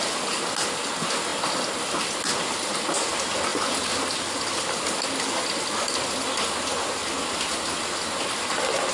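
Small sharp clicks and taps as a smartphone's plastic back housing and internal parts are handled and pulled apart, two louder clicks close together near the start, then a few faint ticks, over a steady background hiss.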